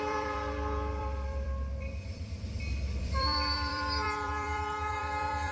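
Diesel locomotive's air horn sounding a chord at a grade crossing: one blast breaks off about two seconds in and a second long blast starts about a second later and holds. A steady low rumble runs underneath.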